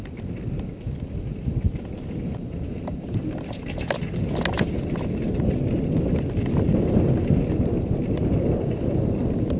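Mountain bike riding fast down a dirt singletrack: a steady low rumble of wind and trail noise on the on-board camera microphone, with the bike rattling over the bumps and a couple of sharp knocks near the middle.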